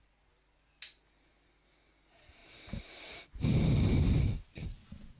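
A person breathing into an open microphone: a sharp click near a second in, a softer breath about two seconds in, then a loud exhale lasting about a second.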